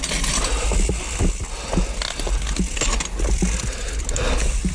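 Mountain bike eased slowly down a rock slab, its frame, chain and tyres knocking and rattling irregularly on the rock, with the rear hub's freewheel ticking as the wheels roll.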